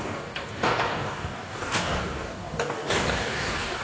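Ice hockey rink sounds: three sharp knocks and scrapes about a second apart from players' skates and sticks on the ice.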